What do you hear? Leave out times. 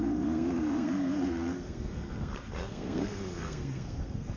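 Motocross bike engine at full race pace, its pitch rising and falling again and again with the throttle and gear changes.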